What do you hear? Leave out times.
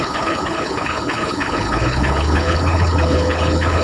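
Wheel loader's diesel engine working hard in repeated swells as it drives up and lifts a full bucket of stone chips to load a lorry.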